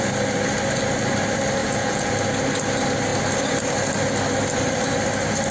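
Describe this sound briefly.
Motor vehicle engine idling steadily.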